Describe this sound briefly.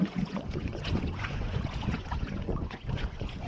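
Wind buffeting the microphone over water splashing and sloshing along the side of an inflatable boat, with scattered small knocks.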